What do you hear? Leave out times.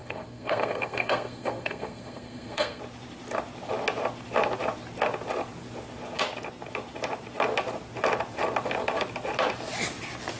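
Plastic toys on a baby walker's activity tray clicking and rattling as a baby spins and bats the ball spinner toy.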